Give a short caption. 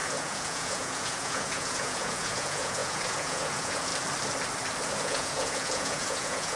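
Steady rain falling and splashing on the ground, an even, unbroken hiss.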